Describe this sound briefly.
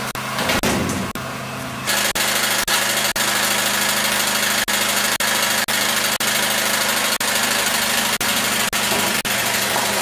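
Crop chopper trolley for pepper plants running with a steady machine hum.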